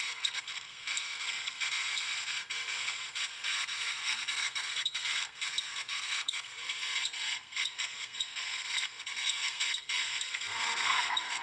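Steady hiss of radio-like static broken by rapid, irregular clicks and crackles, played through a phone's speaker from a ghost-box (spirit box) app that is sweeping for spirit voices.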